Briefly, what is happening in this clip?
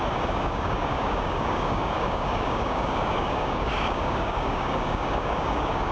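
Ultralight weight-shift trike in cruising flight: steady engine and pusher-propeller drone mixed with wind rushing over the wing-mounted camera's microphone.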